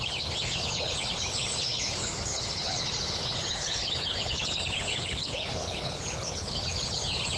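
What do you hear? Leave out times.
Dawn chorus over open pasture: many birds sing at once, most of them at a distance, in dense overlapping trills and phrases. The birds noted for this recording are green woodpecker, common buzzard, wood pigeon, chaffinch and wren.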